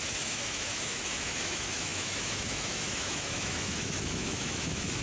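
Massed chatter of a roost of thousands of common starlings, merging into a steady high hiss without pause.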